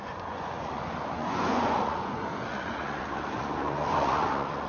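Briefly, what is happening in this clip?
Road traffic.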